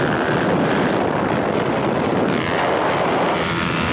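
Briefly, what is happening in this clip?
Dirt bike engine held at steady revs through a long wheelie, its pitch rising and falling slightly with the throttle.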